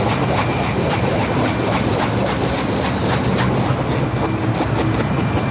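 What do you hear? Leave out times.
Steady mechanical hum and rushing noise, with light scraping ticks from a screwdriver stirring two-part steel epoxy paste on cardboard.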